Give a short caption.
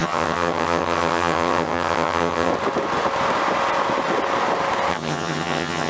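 Robin DR400 light aircraft's piston engine and propeller running at steady cruise power, heard inside the cockpit as a loud, even drone with a constant tone and many small crackles mixed in.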